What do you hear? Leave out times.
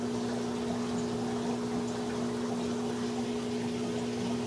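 Reef aquarium pumps running.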